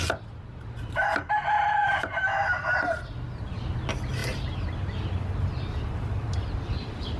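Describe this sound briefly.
A run of evenly spaced sharp knocks.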